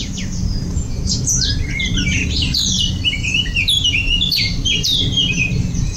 Soundscapes > Nature
Birds in Dutch Mountains
Birds whistling in south Netherlands with airplanes passing high over (as allways in NL)
birds, field-recording